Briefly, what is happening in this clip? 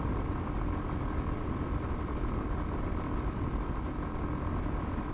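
Royal Enfield Classic 350's 349 cc single-cylinder engine held flat out at its top speed of about 120 km/h, a steady unchanging drone under heavy wind rush. The needle will not climb any higher.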